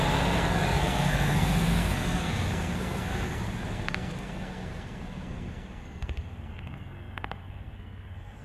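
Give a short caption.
Street traffic.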